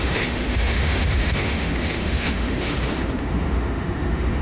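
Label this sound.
chewing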